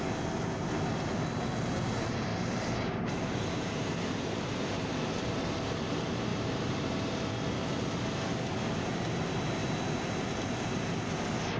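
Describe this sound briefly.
Helicopter in flight, heard from inside the cabin: a loud, steady drone of engine and rotors.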